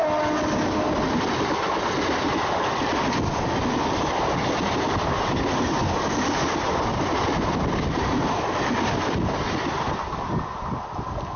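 A train passing close by: a loud, steady rumble and rattle of its cars running on the rails, easing off slightly near the end.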